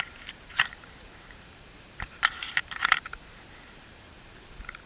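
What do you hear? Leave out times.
Short, sharp clicks and crunches picked up underwater, in irregular clusters.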